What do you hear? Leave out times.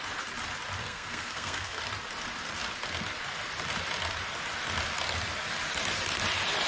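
HO-scale model trains running on plastic-based sectional track: a steady rattle and clatter of small metal wheels over rails and joints.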